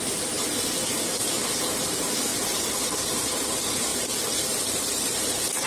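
Sliced onions sizzling steadily in hot oil in a steel pot, with one sharp click of a utensil about five and a half seconds in.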